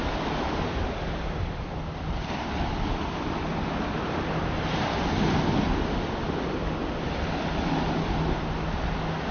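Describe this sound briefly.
Small ocean waves breaking and washing up a sandy shore.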